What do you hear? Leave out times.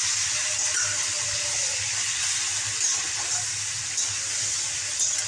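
Raw chicken pieces sizzling in hot oil in a kadhai, a steady high hiss, as they are stirred with a metal slotted spatula; four short sharp clicks from the spatula against the pan.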